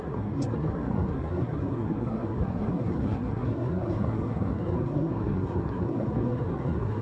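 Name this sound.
car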